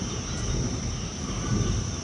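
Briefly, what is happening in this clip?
Night outdoor ambience as a storm approaches.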